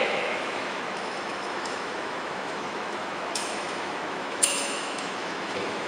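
A few small, sharp clicks from hands working a light microscope's stage and objectives: two plainer ones near the middle and fainter ticks before them, over a low steady room hiss.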